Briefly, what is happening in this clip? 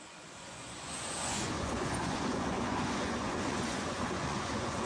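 Double-deck electric passenger train running alongside the platform.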